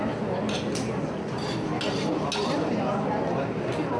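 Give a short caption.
Metal spatula scraping and clanking against a large aluminium wok while stir-frying noodles, with irregular sharp clinks of metal on metal.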